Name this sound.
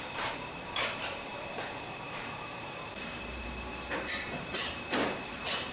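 kitchen clatter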